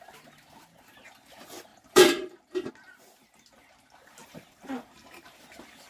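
A short, loud animal call about two seconds in, followed by a few fainter calls.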